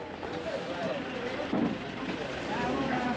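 Other people's voices talking in the background over a steady low rumble, with one sharp knock about one and a half seconds in.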